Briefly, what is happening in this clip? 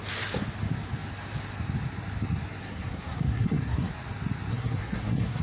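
A steady high-pitched insect trill, like crickets, over a low hum.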